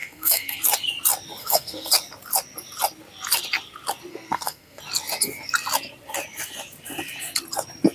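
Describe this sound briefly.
A person chewing and biting raw green leaves up close, with irregular sharp clicks and wet mouth sounds.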